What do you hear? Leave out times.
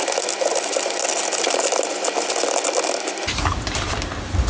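Paper pages and a leather notebook cover being handled as a thick notebook is slid through the cover's elastic band: faint rustling and crinkling.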